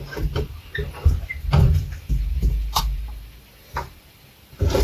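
A door being opened and someone stepping into a small room: irregular clicks and knocks with low thumps, the loudest a little under two seconds in and a sharp click about three seconds in, then a short lull.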